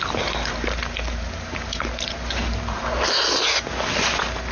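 Close-miked eating of a soft mango pudding from a spoon: wet mouth clicks and chewing, with a short, louder slurp a little over three seconds in.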